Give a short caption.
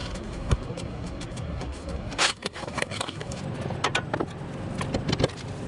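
Irregular metal clinks and knocks of hand tools and suspension parts being handled at a car's front wheel hub, over a steady low hum.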